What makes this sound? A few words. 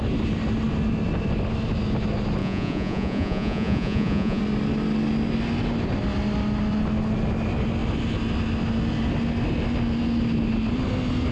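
motorcycle engine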